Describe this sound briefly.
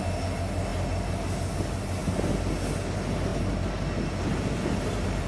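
Autorack freight cars rolling past at close range: a steady rumble of steel wheels on the rails, with a few short knocks.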